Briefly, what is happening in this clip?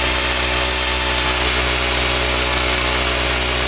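Remington Limb N Trim 8-amp, 14-inch electric chainsaw cutting a birch log, its motor whine rising and falling as the chain loads in the wood. The small portable generator powering it runs underneath.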